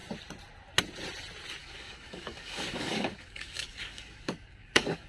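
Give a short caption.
Irregular crinkling, rustling and tearing handling noises with scattered sharp clicks and knocks.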